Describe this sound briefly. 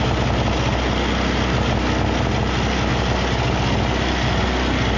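Craftsman single-stage snowblower's 5 hp Tecumseh engine running steadily, its paddle auger spinning. The auger keeps turning whatever the control is set to, which is not normal.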